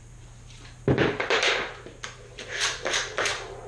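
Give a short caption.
Vinyl decal sheets and transfer tape being handled and rubbed with a plastic squeegee.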